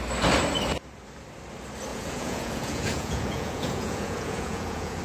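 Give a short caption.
Heavy traffic on a multi-lane toll road: the diesel engines and tyres of passing trucks and buses as a steady rumble.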